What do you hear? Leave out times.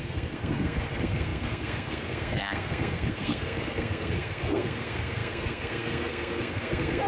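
Wind buffeting the microphone as a low, steady rumble.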